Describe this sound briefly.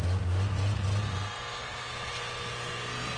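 Snowmobile engine running at steady riding speed.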